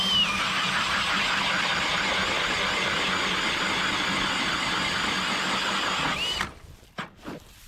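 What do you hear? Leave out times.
Cordless drill driving an ice auger through lake ice.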